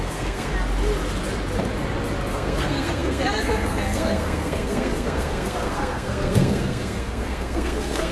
Ascolto il tuo cuore, città. I listen to your heart, city. Several chapters **SCROLL DOWN FOR ALL RECORDINGS** - “Crunchy Saturday market with conversation in the time of covid19”: Soundwalk
“Crunchy Saturday market with conversation in the time of covid19”: Soundwalk
Chapter CLXXXVII of Ascolto il tuo cuore, città. I listen to your heart, city.
Saturday, February 5th, 2022. Walk in the open-door square market at Piazza Madama Cristina, district of San Salvario, Turin, almost two years after the first emergency disposition due to the epidemic of COVID19.
Start at 11:56 a.m., end at h. 00:38 p.m. duration of recording 41’36”
The entire path is associated with a synchronized GPS track recorded in the (kml, gpx, kmz) files downloadable here:
Piemonte, Italia, 5 February 2022